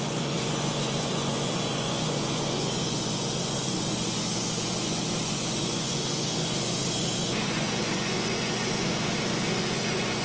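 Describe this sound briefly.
Wood-Mizer band sawmill's engine running steadily under load as the band blade cuts through a pine log.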